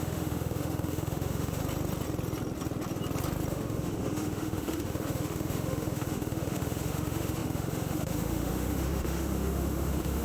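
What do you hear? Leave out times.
Go-kart's small engine running steadily as the kart drives over snowy ground.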